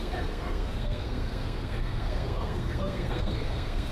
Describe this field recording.
Walking through the market, Walking in a small alley, Traditional small market